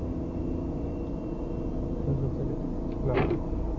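Steady low rumble of a car on the move, engine and road noise, with one brief higher sound about three seconds in.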